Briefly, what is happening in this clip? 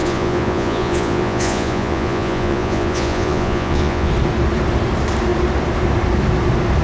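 Steady outdoor background noise with a constant low hum, dotted with faint high clicks and one short falling chirp late on.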